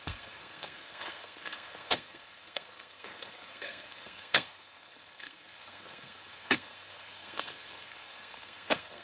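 Blade of an oil palm harvesting pole hacking into the fruit-bunch stalk and frond bases of a young palm: four sharp chopping strikes about every two and a half seconds, with a few lighter knocks between, over a steady hiss of rain.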